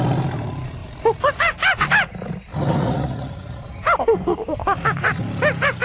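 Wild animal vocalizations: deep, rough growling roars alternating with quick runs of short, high calls that rise and fall in pitch, about five a second, one run about one and a half seconds in and a longer one from near the middle.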